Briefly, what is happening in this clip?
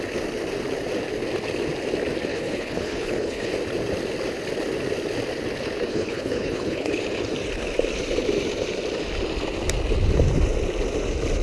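Water gushing from an outfall pipe and splashing into a canal, a steady rushing and gurgling.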